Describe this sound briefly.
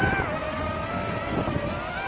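Parrot Swing mini drone's four propellers whining in flight.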